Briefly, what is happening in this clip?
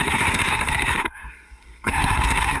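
Airsoft rifle firing on full auto.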